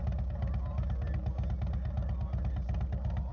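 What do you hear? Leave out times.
Harley-Davidson V-twin engine idling steadily, with a rapid low pulsing throughout.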